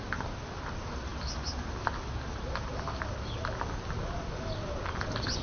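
Birds calling outdoors: short high chirps twice, and a run of lower arched calls through the middle, over a steady low rumble and scattered light clicks.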